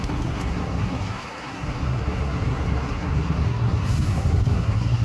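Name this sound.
truck engine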